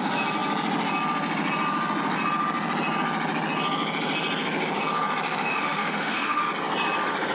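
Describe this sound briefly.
G scale model train running along the layout, a steady rolling noise over the hall's background.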